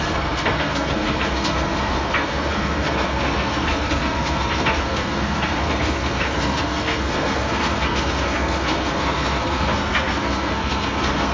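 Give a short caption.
Heavy diesel engine of construction machinery running steadily, with sharp clanks now and then from steel crawler track shoes and rigging being handled.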